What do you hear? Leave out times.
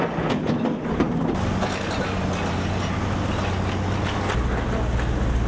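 Diesel engines of road-repair machinery, a wheel loader and a backhoe, running steadily.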